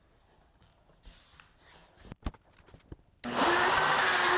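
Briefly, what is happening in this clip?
Plunge router cutting a stop dado in an oak board.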